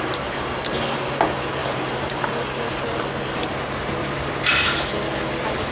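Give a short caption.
A fork clinking and scraping against ceramic dishes of tteokbokki and chicken.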